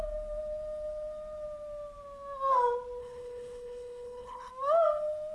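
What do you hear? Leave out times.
A woman's voice singing long, held notes on a pure hum-like tone.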